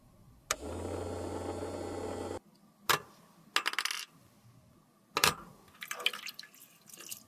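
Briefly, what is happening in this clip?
Empty lipstick cases being washed: hard cases clicking and knocking against a tray, with splashes of water.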